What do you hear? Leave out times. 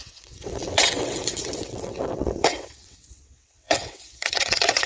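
Dry firewood being chopped and broken: about half a dozen sharp wooden cracks at irregular intervals, with a stretch of crunching and crackling of brush between them.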